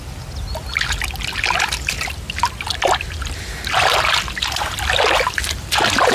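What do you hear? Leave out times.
Hands and feet splashing and sloshing through shallow muddy water: scattered short splashes.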